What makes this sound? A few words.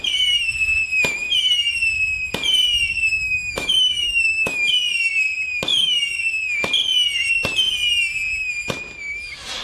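firework barrage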